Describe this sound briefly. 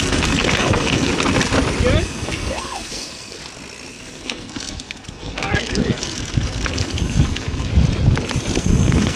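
Mountain bike riding over dry leaf-covered dirt singletrack: tyres crunching through leaves and the bike rattling over bumps, with wind on the microphone.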